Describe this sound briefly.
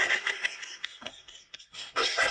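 A baby monkey being tickled, letting out rapid high-pitched laughing squeals in quick pulses.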